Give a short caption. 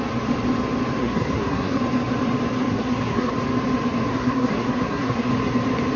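A steady machine-like hum with a thin, even whine above it, unchanging throughout.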